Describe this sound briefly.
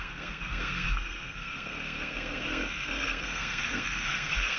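Motocross bike engine ridden hard, revving up and down with the throttle so its pitch keeps rising and falling, heard close from the on-board camera over a steady rushing noise.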